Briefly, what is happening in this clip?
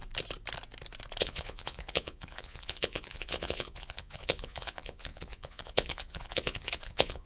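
Fast touch-typing on an HHKB Professional 2 Type-S keyboard with silenced Topre switches: a dense patter of muted keystrokes, with the unsilenced spacebar standing out louder.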